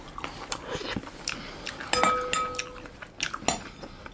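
A metal spoon stirring and scooping a dry puffed-rice chatpatey mix in a glass bowl. It makes scattered scraping clicks, with one clear ringing clink of the spoon against the glass about two seconds in.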